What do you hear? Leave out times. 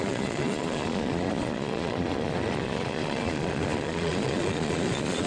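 Empty steel coal hopper cars of a freight train rolling past at close range: a loud, steady rumble of wheels on rail, with faint steady high ringing tones above it.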